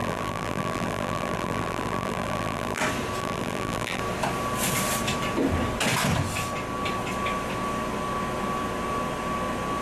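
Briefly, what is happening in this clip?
Inside an Izukyu 2100 series 'Resort 21' train car.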